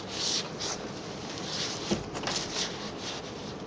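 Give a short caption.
Shiny PVC rain suit rustling and crinkling in irregular swishes as the wearer moves their arms, with a few sharp clicks.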